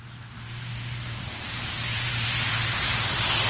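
HC-130J's four Rolls-Royce AE 2100D3 turboprops with six-bladed propellers at high power, a steady low propeller drone with rushing hiss, growing steadily louder as the aircraft rolls off the dirt strip and climbs out toward the listener.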